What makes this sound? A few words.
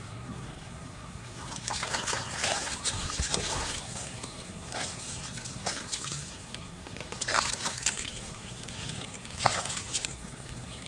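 water splashing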